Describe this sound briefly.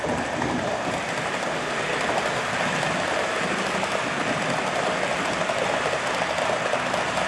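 HO scale model trains running on the layout's track.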